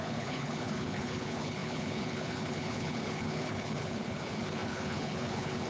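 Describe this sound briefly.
Shop vac running steadily, pulling air through a homemade cocoa bean winnower's hoses, PVC pipes and cyclone separator. This is the airflow that carries the light husk away from the heavier nibs.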